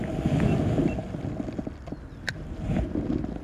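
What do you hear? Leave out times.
Wind buffeting the camera microphone: an uneven, gusting rumble.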